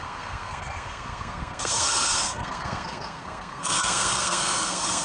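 Domestic goose hissing twice, open-beaked: a short hiss about one and a half seconds in and a longer one from about three and a half seconds in. It is an aggressive threat display.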